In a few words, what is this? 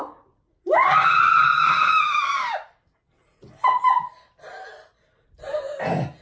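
scream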